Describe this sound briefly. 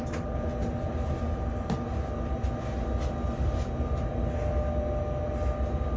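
Locomotive running alone, heard from inside its cab: a steady low rumble under a constant hum, with occasional short clicks and knocks.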